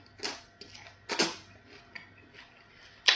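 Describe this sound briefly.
Close-up wet chewing and lip-smacking as soft pounded yam fufu dipped in okra soup is eaten by hand. It comes as irregular sharp smacks in clusters, with quieter stretches between them.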